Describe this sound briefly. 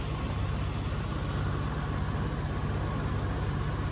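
Boat engine running at a steady speed as the boat cruises, a constant low hum under a steady hiss.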